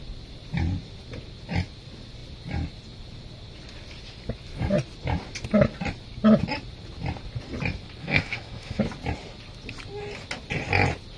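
Pigs grunting and squeaking in many short calls, sparse at first and coming thick and fast from about four and a half seconds in: a sow lying with her newborn piglets suckling.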